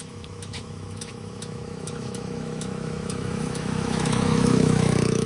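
A small motorcycle engine running, its sound swelling to a peak about four and a half seconds in and then easing off.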